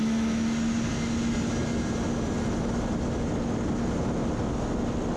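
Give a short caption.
Supercharged Sea-Doo RXP-X jet ski engine running at steady high revs, one held pitch over a rushing noise.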